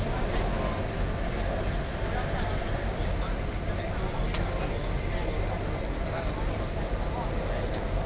Sanmin, Kaohsiung - inside the Trains
inside the MRT train, Sony PCM D50 + Soundman OKM II